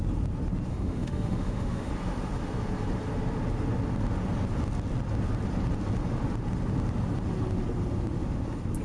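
Car driving on a paved road, heard from inside the cabin: a steady, loud low rumble of tyres and engine, with some wind noise.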